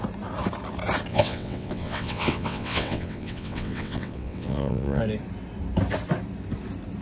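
Cardboard blaster box and foil-wrapped trading card packs being handled: scattered light crinkles and small knocks as the packs are pulled out and set down. A short murmur from a voice comes about four and a half seconds in.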